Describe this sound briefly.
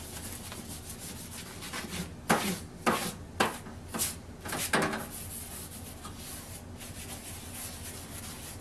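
Paper towel rubbing paste wax along a hand saw's steel blade on a wooden bench: irregular swishing strokes, with a few sharper knocks.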